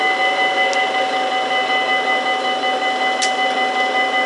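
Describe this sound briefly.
Dutch level crossing warning bell ringing steadily as the barrier arms rise after a train has passed.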